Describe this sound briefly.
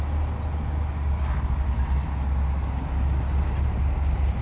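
Diesel engines of heavy earthmoving machinery running steadily.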